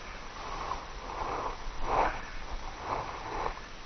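A person breathing through the nose close to the microphone, four breaths about a second apart, the loudest about two seconds in.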